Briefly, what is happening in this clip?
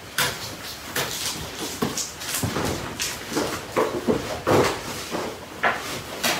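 Handling noise of paper and a picture frame.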